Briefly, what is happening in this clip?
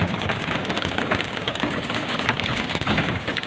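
Steady hiss of splashing seawater, dense with small knocks and slaps as tuna are jerked aboard on pole-and-line and land on the wooden deck.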